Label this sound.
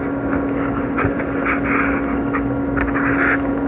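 needle and thread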